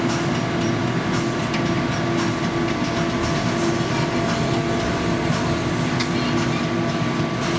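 Sennebogen 880 EQ material handler running, heard inside the operator's cab: a steady machine hum with a pulsing tone and scattered faint clicks.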